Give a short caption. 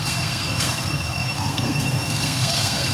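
Outdoor forest ambience: a steady high insect drone holding two pitches, with a few faint chirps and light clicks over it.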